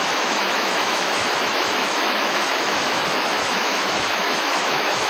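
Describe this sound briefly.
A steady rushing noise that holds an even level throughout, with no speech and no distinct events.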